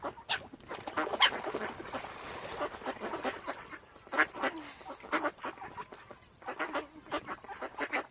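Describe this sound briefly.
A flock of mallard ducks quacking and calling over one another without a break, with honking calls among them.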